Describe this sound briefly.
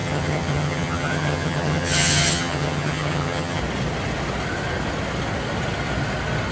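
A tram running past on steel rails.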